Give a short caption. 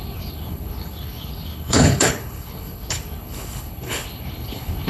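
A few sharp knocks from the car's door being handled.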